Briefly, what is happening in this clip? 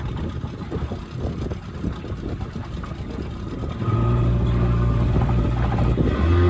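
Outboard motor pushing a small Terhi 415 open boat along at speed, running steadily, with wind and water rushing past.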